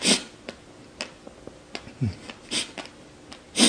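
A man's sharp breaths puffed out through pursed lips, three times with small mouth clicks in between, the last the loudest: blowing to ease a mouth burning from the Paqui One Chip Challenge chili chip.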